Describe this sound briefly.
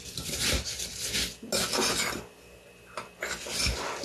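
Diced apples being tossed with brown sugar and cinnamon in a mixing bowl: faint, scattered rustling and scraping, with a spoon scraping against the bowl now and then.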